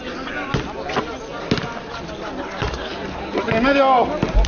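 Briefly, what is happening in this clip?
Outdoor basketball game on a concrete court: players and onlookers calling out, with the ball bouncing and footfalls as sharp knocks scattered throughout.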